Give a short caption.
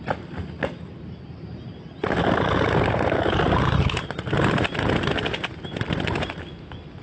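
Two spotted doves fighting.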